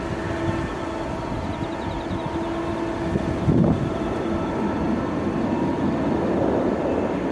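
Boeing 777-200ER's two turbofan engines running at low power as the airliner taxis: a steady whine with a hum beneath. A brief loud thump about three and a half seconds in.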